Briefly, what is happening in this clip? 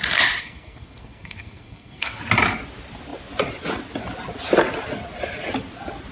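Clear plastic clamshell packaging of a processor being handled: a few isolated clicks.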